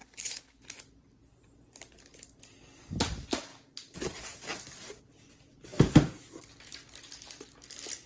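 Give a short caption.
Clear plastic packaging crinkling and rustling as large hardcover and paperback books are handled. Several dull thumps of the heavy books being set down on a table.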